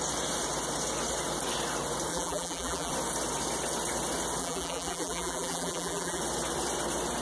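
A steady, even rushing noise with no breaks or changes.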